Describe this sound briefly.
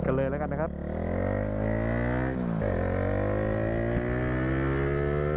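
Honda Sonic motorcycle with a swapped-in single-cylinder, four-valve Honda CBR150 engine, breathing through an exhaust fitted with a silencer, pulling hard.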